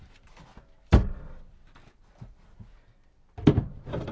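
A pull-out pantry drawer shut with one sharp thump about a second in, followed near the end by a short clatter of glass bottles being set down on a wooden counter.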